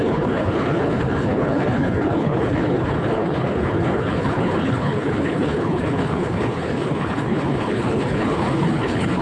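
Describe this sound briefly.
Engine-room machinery running: a loud, steady din of a large engine and electric-motor-driven auxiliaries, with no letup.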